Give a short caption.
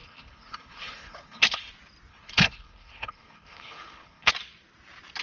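Hand digging in hard clay and rocky ground with a steel digging bar and a manual post hole digger.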